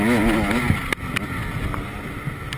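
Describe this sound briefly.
Enduro motorcycle engine being ridden hard.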